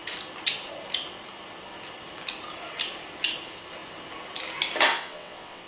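Cooked crab shell cracking and snapping as it is broken apart by hand: irregular sharp clicks, with a louder cluster of cracks about four and a half seconds in.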